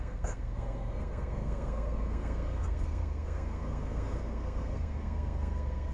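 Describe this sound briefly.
Honda Africa Twin motorcycle engine running at low, steady road speed, picked up by the bike's onboard camera with a deep continuous rumble.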